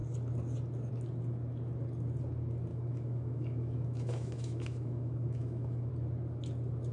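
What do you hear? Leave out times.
Close-up eating of broasted fried chicken: biting, chewing and small crunches of the crust, with wet squishy mouth sounds, over a steady low hum.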